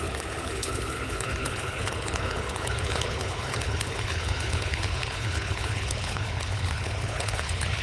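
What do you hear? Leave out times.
Airbus A330 twin jet engines running on a wet runway, a low rumble growing steadily louder with a thin whine rising slowly in pitch.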